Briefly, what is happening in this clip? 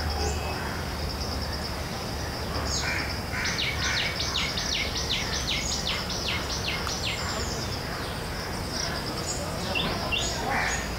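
Garden ambience: several birds calling and chirping.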